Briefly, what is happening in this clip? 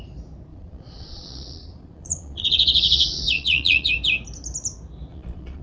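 A European greenfinch singing: rapid trills and twittering phrases mixed with buzzy notes, in bursts broken by short pauses.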